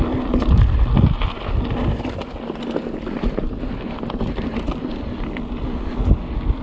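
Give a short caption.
Mountain bike riding a dirt trail.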